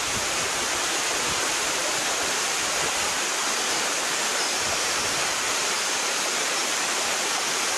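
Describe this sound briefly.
Twin waterfall, two streams falling down a rock face into one plunge pool, heard close up as a steady, even rush of falling water.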